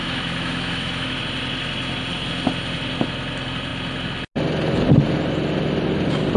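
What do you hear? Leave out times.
Skid steer engine running steadily.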